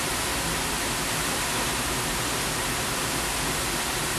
Aber Falls / Rhaeadr Fawr waterfall, recorded using a Zoom H4n recorder and Rode wind muff and tripod.